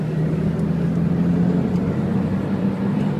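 Car engine running steadily while the car drives through floodwater on the road, with water rushing under and around the tyres, heard from inside the cabin. The engine note steps up slightly about halfway through.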